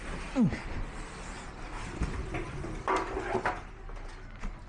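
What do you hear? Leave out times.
Cardboard packing box being slid up off a washing machine and handled.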